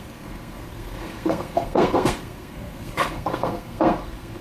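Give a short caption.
Scattered taps of stiletto high heels on a laminate floor as the wearer shifts weight and turns, some single and some in quick clusters of three or four.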